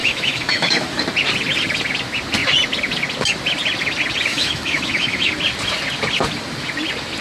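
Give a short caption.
Birds chirping and chattering rapidly and continuously, with a few sharp clicks over them.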